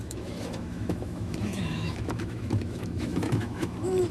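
Car engine idling with a steady low hum, with scattered knocks and clicks of handling close to the microphone.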